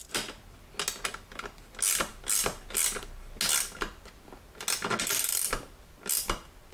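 Short bursts of metallic clinking and rattling, about nine of them, as a seatbelt buckle and its bracket hardware are handled and fitted to a seat rail.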